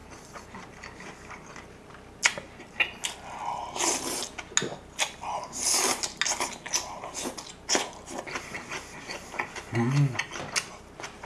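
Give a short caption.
Close-up eating sounds: chewing gimbap and dongchimi radish, with chopsticks and a spoon clicking against the plate and bowl.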